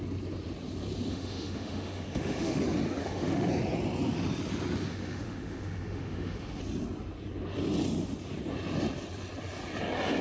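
Snowboards sliding and scraping over firm groomed snow, mixed with wind rushing over the microphone. The scrape swells in surges, the loudest near the end.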